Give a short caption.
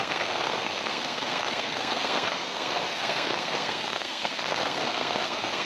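Heavy rain falling steadily.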